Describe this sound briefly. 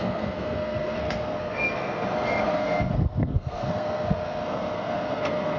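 Continuous deep fryer's electric gear motor and mesh belt conveyor running.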